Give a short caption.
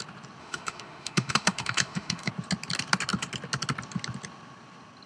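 Typing on a computer keyboard.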